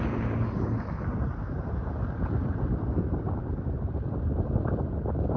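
Strong wind buffeting the microphone in rough, gusting waves, with a low rumble underneath.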